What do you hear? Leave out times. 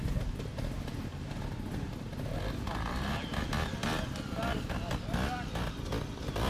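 Trials motorcycle engines running among a group of waiting riders, with indistinct talk from people nearby and a steady low rumble.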